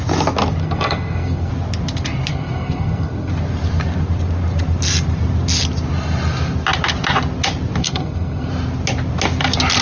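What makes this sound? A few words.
hand tool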